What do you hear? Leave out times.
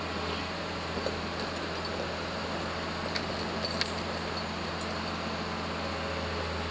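Timberline 3530 delimber's diesel engine running steadily under load as the machine creeps onto a lowboy trailer, with scattered sharp metallic clinks and knocks.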